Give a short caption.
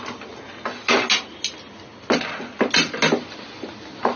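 Metal spatula scraping and clinking against a kadai as thick rava kichadi is stirred and turned. Irregular clinks and scrapes.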